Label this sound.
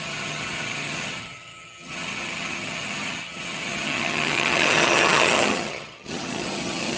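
hedge trimmer engine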